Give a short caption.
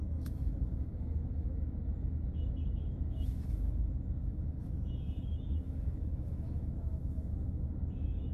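Steady low rumble of a vehicle driving on a city road, with short high-pitched beeps from traffic sounding several times.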